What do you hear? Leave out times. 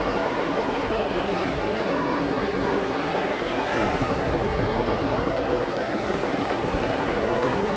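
Ocean surf washing and breaking over shore rocks in a steady rush that swells and eases, with wind buffeting the microphone.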